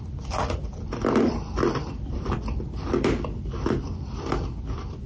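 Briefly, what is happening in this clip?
A person biting and chewing hard freezer frost, with crisp crunches at an irregular pace, densest and loudest in the latter part.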